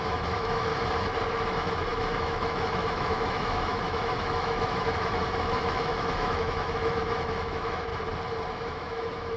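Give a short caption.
Honda NC750S parallel-twin motorcycle heard from on board while riding.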